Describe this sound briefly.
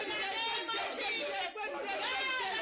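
A woman's voice speaking rapidly and without pause, in fervent prayer.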